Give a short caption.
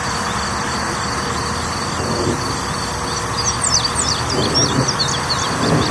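Cars passing on a road.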